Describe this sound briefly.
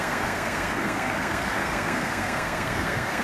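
Mountain creek rushing and cascading over granite slabs and rocks, a steady roar of water.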